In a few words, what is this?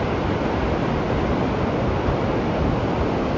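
ocean waves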